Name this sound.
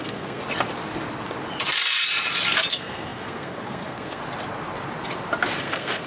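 burnisher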